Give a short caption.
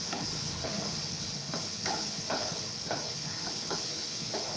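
Diced apple sizzling as it hits hot melted butter in a nonstick frying pan.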